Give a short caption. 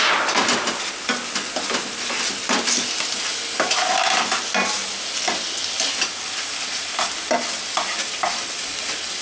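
Ground chicken sizzling in a nonstick frying pan while a plastic spatula stirs and scrapes it, with scattered knocks and scrapes of the spatula on the pan.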